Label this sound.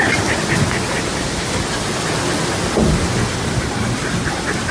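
dog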